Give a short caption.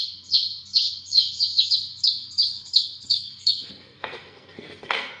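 Baby chicks peeping.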